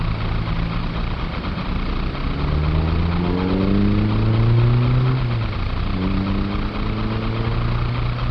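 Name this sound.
car engine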